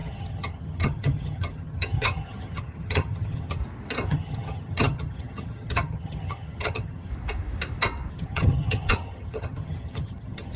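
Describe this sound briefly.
Irregular sharp metal clicks from a wrench working the bolt on a rear brake caliper as it is tightened, some coming in quick clusters.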